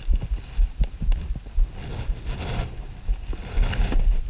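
Footsteps crunching down through deep snow, with irregular low thuds on the microphone from the moving camera. Louder, noisier crunches come about two seconds in and again near four seconds.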